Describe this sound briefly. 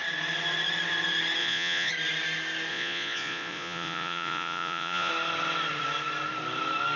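Vehicle tires squealing continuously over a running engine, the squeal shifting in pitch.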